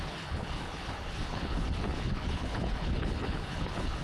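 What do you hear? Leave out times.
Wind buffeting the microphone of a bicycle-mounted Cycliq camera at racing speed, over a steady low road rumble.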